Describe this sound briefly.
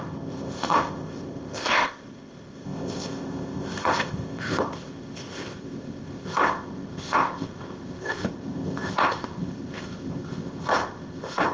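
Chef's knife slicing chili peppers on a wooden cutting board.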